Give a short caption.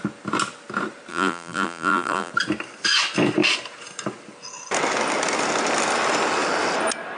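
Lid being screwed onto a metal insulated tumbler.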